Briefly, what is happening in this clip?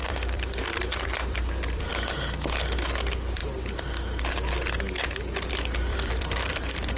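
Rubik's Cube layers being turned quickly by hand: a run of irregular plastic clicks and clacks, a few sharper than the rest, over a steady low hum.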